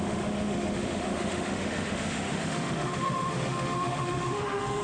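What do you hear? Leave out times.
Diesel-electric locomotive pulling a train of passenger coaches away under power.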